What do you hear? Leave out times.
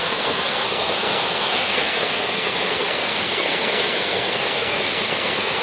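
Steady, loud rushing of water.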